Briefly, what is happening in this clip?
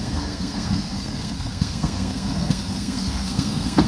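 GWR Small Prairie 2-6-2T steam tank locomotive drawing its coaches slowly into the station: a low rumble of wheels on rail that grows louder as it nears.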